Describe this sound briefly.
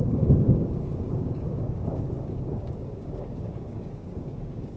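Thunder.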